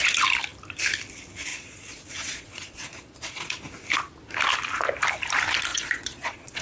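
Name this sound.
water splashing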